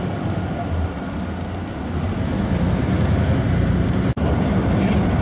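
Bus engine and road noise heard from inside the moving bus: a steady low rumble that grows louder about halfway through, with a sudden momentary drop-out near the end.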